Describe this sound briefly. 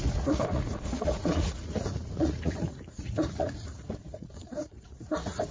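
Young bloodhound puppies nursing from their mother, making short faint squeaks and suckling noises on and off.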